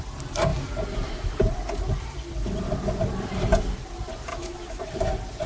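Newly hatched quail chick struggling and kicking on a plastic incubator tray: faint scuffs and several sharp taps, over a steady low hum.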